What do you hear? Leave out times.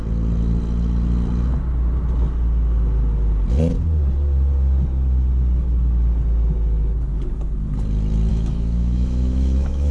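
Exhaust of a 2016 VW Golf R's turbocharged 2.0-litre four-cylinder, running a catless downpipe with the factory resonator and rear muffler, heard from the back of the moving car. The note climbs in pitch and drops back several times as the car accelerates through the gears.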